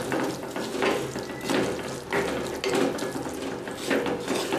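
Wooden spatula stirring and scraping thick masala against the sides of a clay pot, repeated scrapes a little more than once a second, with sizzling under them.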